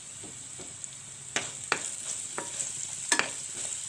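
Oil sizzling steadily around potato cubes and spices frying in a nonstick pan, with a metal spatula stirring and clicking sharply against the pan a few times from about one and a half seconds in.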